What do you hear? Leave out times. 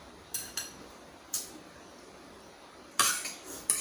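Metal spoon and fork clinking and scraping against a ceramic plate while eating.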